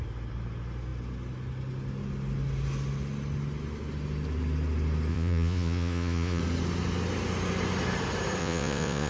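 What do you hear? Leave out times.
CrossCountry Voyager diesel multiple unit passing on its underfloor diesel engines.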